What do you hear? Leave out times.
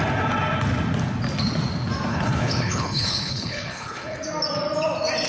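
Basketball game in a sports hall: the ball bouncing on the wooden court and players' and bench voices calling out, echoing in the large hall.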